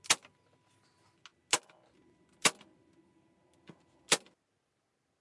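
A brad nailer firing four times, sharp snaps roughly a second apart, with a couple of fainter clicks in between, driving brads into pallet-wood boards.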